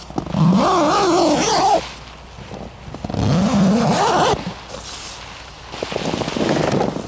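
Tent door zipper being unzipped in three long pulls. The zip's buzz rises and falls in pitch as the pull speeds up and slows, and the first pull is the loudest.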